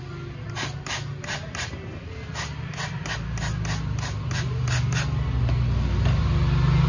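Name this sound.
spray bottle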